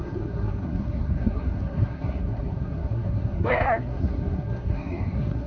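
Wind rumbling on a phone microphone outdoors, with a short voiced call from someone nearby about three and a half seconds in and faint voices around it.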